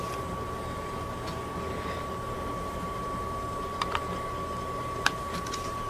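Light clicks and taps of bare wire leads and connectors being handled, two close together a little past the middle and a sharper one soon after. Under them runs a steady hum with a thin, constant high whine.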